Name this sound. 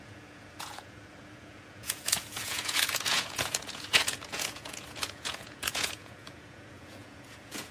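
dried mushrooms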